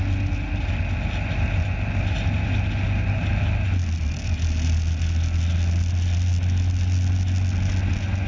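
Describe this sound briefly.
Motorcycle engine running steadily at track speed, heard from on board with wind and road noise.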